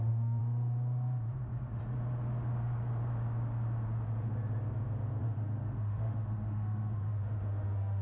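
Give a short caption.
Race car's engine heard from inside its stripped cabin, running hard under load, its pitch stepping down and back up several times as the car shifts and lifts through corners.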